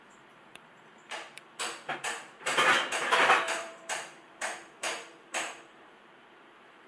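Metal kitchenware knocking and clinking, about a dozen sharp strikes over four seconds with a dense clatter in the middle.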